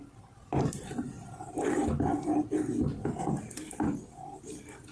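Metal spoon stirring a thick white sauce in a steel pot, a soft wet squelching. Two sharp clinks of the spoon against the pot, one just under a second in and one about four seconds in.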